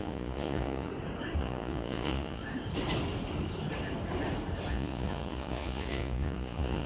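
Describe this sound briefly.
R160 subway car running through a tunnel, heard from the front cab: a steady rumble of steel wheels on rail, with irregular clicks over rail joints and faint high-pitched ringing from the wheels.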